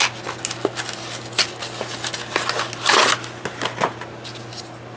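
MRE packaging being handled: plastic and foil ration pouches rustling and crinkling, with light taps and clicks throughout and a louder rustle about three seconds in.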